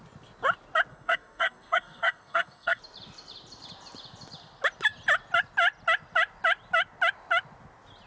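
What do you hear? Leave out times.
Wild turkey yelping.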